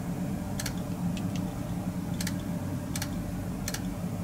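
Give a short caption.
Light, irregular clicks, about nine of them spread unevenly, over a steady low hum.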